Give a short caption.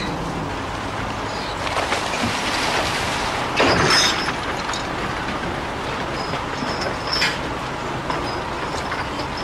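Dragline excavator at work: a steady mechanical drone of its engine and winches.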